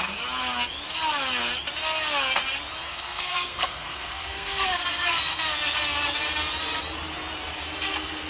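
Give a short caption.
Die grinder with a wood-carving burr cutting into a log. Its whine rises and falls in pitch throughout as it is worked into the wood.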